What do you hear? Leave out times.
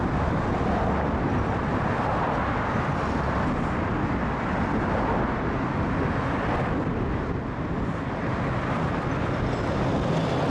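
Road traffic: a steady rush of cars and trucks driving past on a busy street, swelling several times as single vehicles go by.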